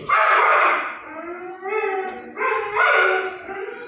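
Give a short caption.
Dogs barking in a shelter kennel: a short burst.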